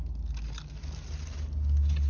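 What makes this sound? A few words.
paper wrapper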